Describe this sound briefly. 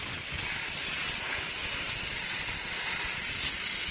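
Dry ice blasting gun firing a jet of compressed air and dry ice against metal.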